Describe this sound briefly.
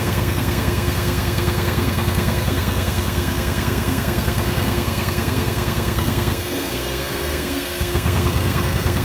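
Automatic perforating machine's needle head punching holes at a fast, even stroke rhythm.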